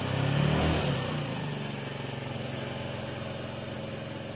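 Honda Zoomer's 49cc four-stroke scooter engine revving up once in the first second, then dropping back to a steady idle.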